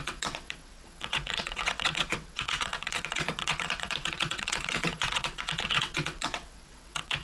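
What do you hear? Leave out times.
Continuous fast typing on a mechanical keyboard fitted with stock NovelKeys x Kailh BOX Heavy Dark Yellow linear switches (70g/80g), in an aluminum KBDfans Tofu 65% case with an aluminum plate and GMK keycaps. The keystrokes come in dense runs broken by several short pauses.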